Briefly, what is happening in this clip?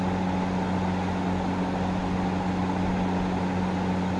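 A steady, unchanging low hum with an even faint hiss under it.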